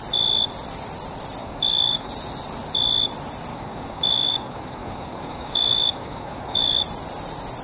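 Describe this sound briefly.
Chorus of crickets.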